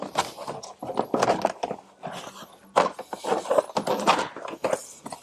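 Plastic interior trim pieces being pried loose and handled by hand: an irregular run of clicks, knocks and scraping, with the sharpest knocks about three and four seconds in.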